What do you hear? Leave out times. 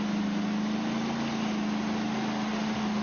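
Heavy six-wheel-drive army truck engine pulling steadily through a fast river, over the rush of water. After a sudden cut, a loaded logging truck's engine revs up and down as it works through mud, with a few sharp knocks late on.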